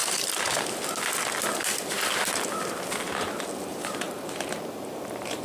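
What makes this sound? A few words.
footsteps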